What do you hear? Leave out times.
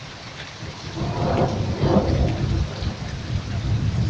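Heavy rain falling steadily.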